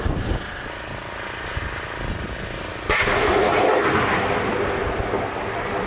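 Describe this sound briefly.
Military engine and firing noise from a run of short clips: aircraft and vehicle engines, with artillery fire. The sound changes abruptly several times.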